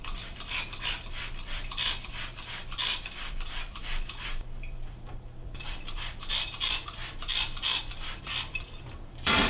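Trigger spray bottle of vinegar-and-water cleaner squirting in quick repeated sprays, about three a second, in two runs with a short pause between them. A single loud knock near the end.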